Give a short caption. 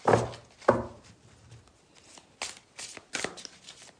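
A deck of cartomancy cards shuffled by hand.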